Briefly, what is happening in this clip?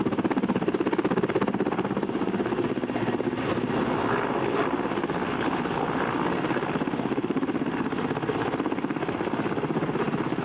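Mil Mi-171Sh twin-turboshaft transport helicopter running at hover power close to the ground, its engine and main-rotor noise loud and steady throughout.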